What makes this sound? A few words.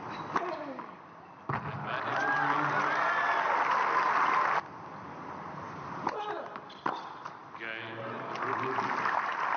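crowd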